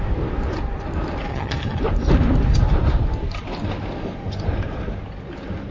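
Low wind rumble on a handlebar-mounted camera's microphone as a road bike climbs slowly, with scattered light clicks and ticks throughout.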